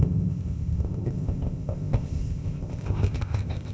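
Steady low rumble aboard a small fishing boat. A few sharp clicks and knocks come about three seconds in as a small fish is handled and unhooked.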